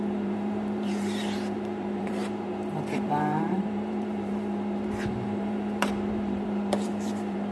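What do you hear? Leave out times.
Metal spoon stirring thick black sticky rice in a nonstick pan, scraping and tapping against the pan now and then.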